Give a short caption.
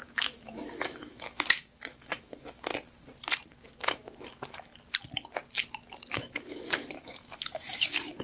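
Close-miked chewing of a mouthful of sushi: wet mouth noises with many sharp, irregular clicks.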